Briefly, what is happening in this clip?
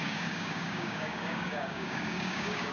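Engines of a field of Pure Stock race cars running steadily as the pack circles a short oval, with an indistinct voice underneath.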